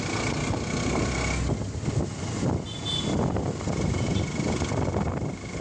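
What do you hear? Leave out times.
Small motorcycle engine running steadily while riding along a street, with passing traffic.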